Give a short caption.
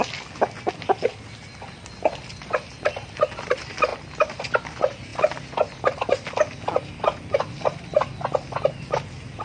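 Chickens clucking while pecking feed off a plastic tarp.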